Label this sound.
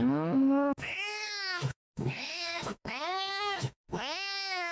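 cow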